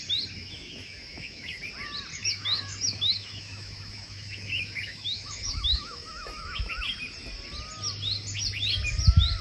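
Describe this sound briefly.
A chorus of many birds chirping and calling, with short quick notes overlapping throughout and a steady high whine underneath.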